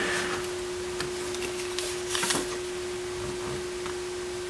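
Small DC loading motor of a single-disc Clarion CD mechanism running on a 6-volt bench supply, a faint steady whine of one pitch. It is wired with the polarity that does not draw the disc inwards.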